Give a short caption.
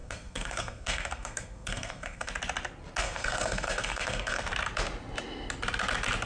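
Typing on a Logitech G413 mechanical keyboard: quick runs of key clicks in bursts, broken by short pauses.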